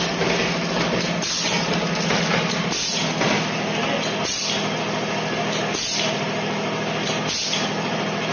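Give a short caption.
Automatic masala powder pouch packing machine running.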